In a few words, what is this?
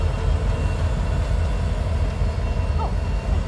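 diesel locomotive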